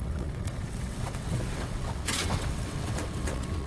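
Steady low engine drone heard inside an airliner cockpit. A short sharp click-like noise comes about two seconds in.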